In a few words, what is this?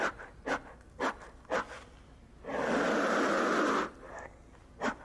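hiss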